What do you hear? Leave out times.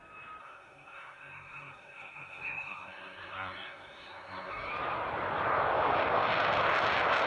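Mitsubishi F-2 fighter jet's turbofan passing close.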